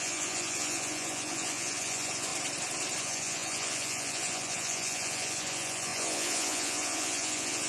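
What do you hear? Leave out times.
A small petrol engine running steadily and loudly, with a few slight swells in level.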